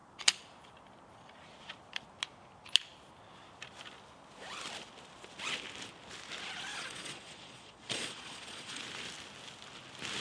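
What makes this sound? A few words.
handling noise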